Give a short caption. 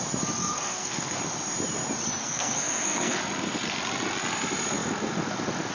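Electric Align T-Rex 450 RC helicopter flying: a high whine that dips in pitch a few times as the throttle changes, over the rush of the spinning rotor blades.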